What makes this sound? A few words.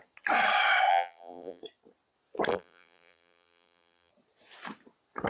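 breath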